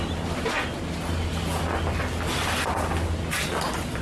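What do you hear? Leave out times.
Scattered knocks and clatter of black plastic seedling cell trays being picked up and handled.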